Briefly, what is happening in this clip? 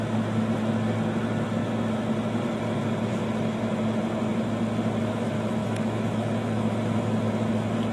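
A steady low hum with an even hiss behind it.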